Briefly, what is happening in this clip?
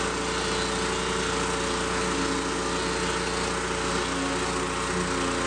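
Gas pressure washer with a Honda GC190 engine running steadily while driving a rotary surface cleaner, its engine note mixed with the hiss of water spraying onto deck boards.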